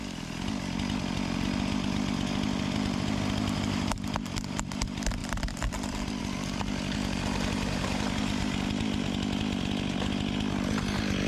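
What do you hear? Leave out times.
Two-stroke chainsaw felling a maple tree.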